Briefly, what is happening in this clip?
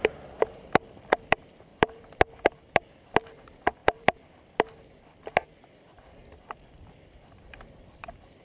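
A car passing close by.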